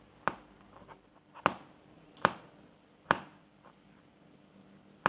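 Kitchen knife slicing a banana thinly, the blade tapping the cutting board with each cut: five short sharp taps about a second apart, with a longer gap before the last.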